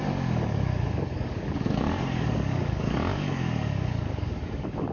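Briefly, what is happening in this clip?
Suzuki Raider R150's single-cylinder four-stroke engine revved again and again through an Exos X6 aftermarket muffler, its pitch rising and falling with each throttle blip.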